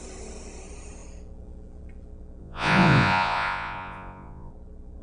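A man takes a long deep breath in, then about two and a half seconds in lets it out as a voiced sigh that falls in pitch and trails off.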